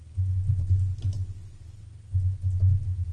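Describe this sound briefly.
Computer keyboard typing: faint keystrokes in three short runs with brief pauses between them.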